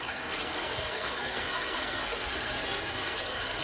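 Steady rush of water from a sink tap as a shaving brush is rinsed under it.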